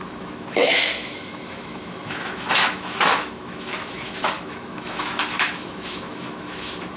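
A steam iron set down with a sharp knock on an ironing board about half a second in. Then come short, scattered rustles and crinkles of old rolled paper being handled and unrolled on the board.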